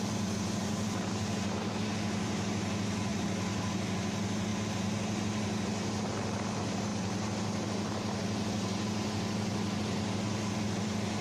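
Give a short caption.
Cessna 172D's Continental O-300 six-cylinder piston engine and propeller running steadily in flight, heard inside the cabin as an even low drone under a constant rush of air.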